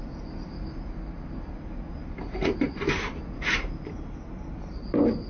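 Insects chirping steadily at high pitch, with a few short noises about three seconds in and a sharp knock about five seconds in.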